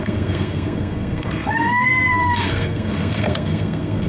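A domestic cat meowing once, a call about a second long whose pitch rises and then falls slightly, near the middle.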